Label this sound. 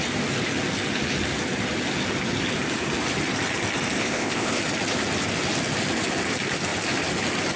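rain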